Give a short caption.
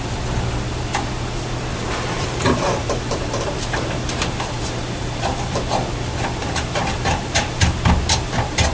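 Small irregular metal clicks and scrapes of pliers working the clamping nut on a soldering station's front-panel potentiometer to loosen it.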